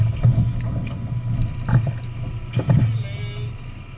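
Knocks and thumps carried through the hull of a Thistle sailboat as crew move about aboard, rigging it, over a steady low rumble. The loudest knock comes about three seconds in.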